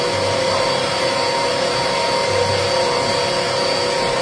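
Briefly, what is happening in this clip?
Portable bucket-mounted mini washing machine running: its small electric motor gives a steady hum with a high whine as it churns clothes in a bucket of soapy water.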